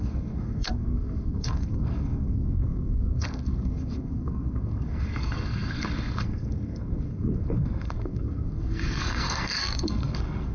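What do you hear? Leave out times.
Water and wind rumbling steadily around a fishing kayak, with scattered light clicks of tackle.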